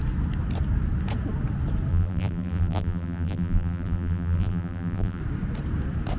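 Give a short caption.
Outdoor wind rumbling on the microphone, steady and low.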